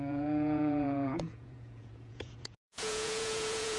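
A man's voice holds one drawn-out note for about a second and a half. After a short moment of dead silence comes a loud burst of TV-static hiss with a steady beep tone through it, about a second long: a static-glitch transition effect.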